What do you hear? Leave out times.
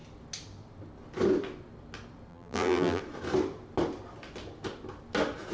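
Cardboard card boxes being handled: irregular knocks, taps and short rustles.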